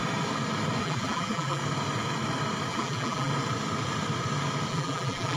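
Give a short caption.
Small gas brazing torch burning with a steady hiss while its flame heats a copper refrigerant line at a refrigerator compressor joint.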